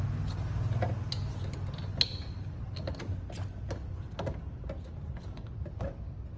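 Irregular light clicks and taps of a baby monkey's hands and feet on a metal mesh rack and a plastic bottle as it climbs and handles them, with one sharp click about one and a half seconds in.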